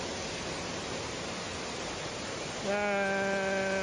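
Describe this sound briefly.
Steady rush of a waterfall's water, carrying on across several cuts.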